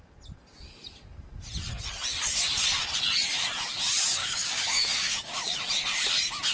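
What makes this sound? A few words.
bird flock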